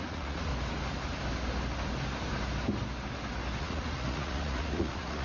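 Heavy stream of water gushing from a large outfall pipe and crashing into the lake: a steady rushing splash with a low steady hum underneath. Two light knocks, about three and five seconds in.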